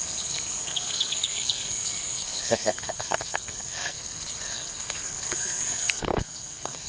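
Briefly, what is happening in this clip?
Steady high-pitched drone of insects.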